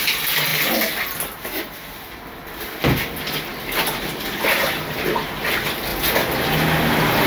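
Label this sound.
water splashing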